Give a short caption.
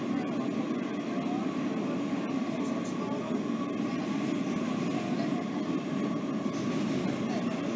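Kawasaki R160B subway car running steadily, heard from inside the car: a constant rumble of wheels on rail with a steady high hum over it and a few light clicks.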